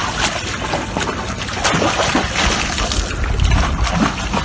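Steady rushing noise of wind and water on open sea, with a low rumble underneath and a few short splashy crackles.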